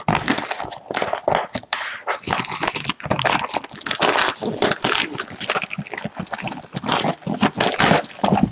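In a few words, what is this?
plastic wrap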